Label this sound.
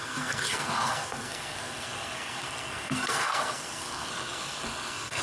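stir-fry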